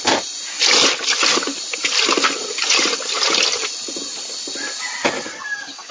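Hands working cut pineapple chunks in a bowl: irregular wet sloshing and squishing noises, busiest through the middle.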